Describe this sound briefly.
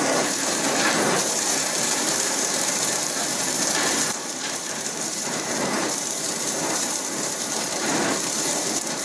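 Donmet 132A gas welding torch flame hissing steadily while a pinhole leak in a steel water pipe is being welded with filler wire, with a few sharp pops.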